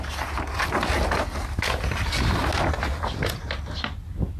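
Rustling and irregular light clicks and knocks of a reflective mesh sheet being handled and wrapped around a plastic storage tank, growing quieter about four seconds in.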